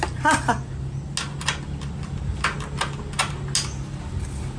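Small metal clicks and clinks of parts and tools being handled while a cut-off disc is fitted onto a miter saw's blade arbor. One ringing clink about half a second in is the loudest, followed by scattered lighter taps. A steady low hum runs underneath.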